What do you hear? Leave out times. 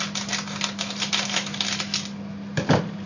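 Crinkling and rustling of plastic and cardboard food packaging being handled, opened and torn by hand, in irregular bursts over a steady low hum.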